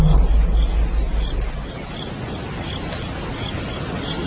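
The end of a male lion's roar: a low falling grunt at the start, then a quiet stretch of insects chirping with faint, regular high chirps, and the next grunt of the roaring bout starts right at the end.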